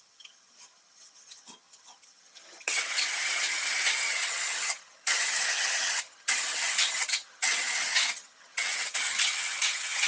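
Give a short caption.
Spray paint hissing in repeated bursts as the impact wrench's handle parts are painted grey.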